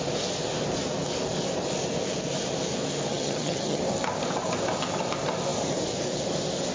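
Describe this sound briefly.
Chicken and peppers frying hard in a pan over a high gas flame, a steady sizzling hiss as the pan flares up and is tossed.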